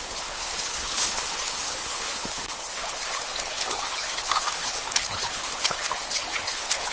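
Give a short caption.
Small stream running steadily, with scattered faint crackles from a wood campfire.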